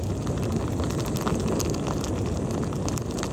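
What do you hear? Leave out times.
Food sizzling and crackling in a frying pan on a camping stove, with wind rumbling on the microphone.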